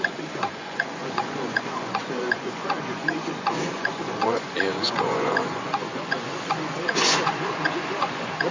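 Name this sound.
turn signal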